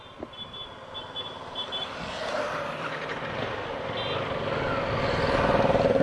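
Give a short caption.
Yamaha R15 V3's single-cylinder engine pulling away from a standstill, its sound and the rushing wind growing steadily louder as the bike gathers speed.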